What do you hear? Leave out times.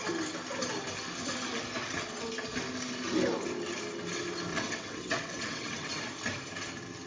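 Improvised hand percussion: small metal and wooden objects rattled, clinked and knocked together in a dense, irregular clatter.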